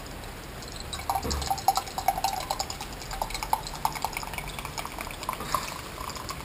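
A soft drink poured from an aluminium can into a stemmed glass: from about a second in, the liquid runs and splashes unevenly into the glass as it fills.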